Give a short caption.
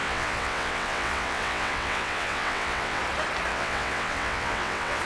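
Concert-hall audience applauding steadily after a violin concerto.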